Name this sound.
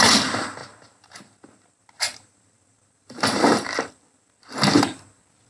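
gunfire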